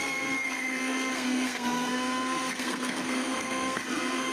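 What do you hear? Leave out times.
Sujata Powermatic Plus 900-watt juicer mixer grinder running its centrifugal juicer on sweet-lime halves pushed down the feed chute.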